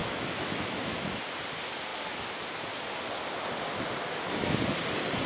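Sea surf breaking steadily on a sandy beach, with wind gusting on the microphone.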